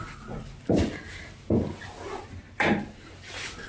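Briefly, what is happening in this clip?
Three sharp knocks.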